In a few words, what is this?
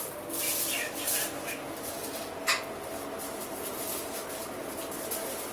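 kebab skewers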